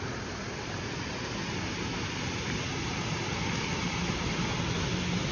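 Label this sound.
ambient noise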